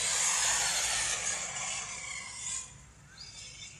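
1/10-scale HSP off-road RC car driving fast across concrete, its motor and tyres giving a loud, high, rasping run that drops away sharply a little before three seconds in as the car moves off.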